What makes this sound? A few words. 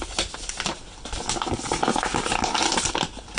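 plastic packaging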